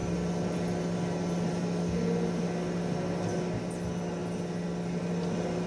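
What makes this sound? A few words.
lathe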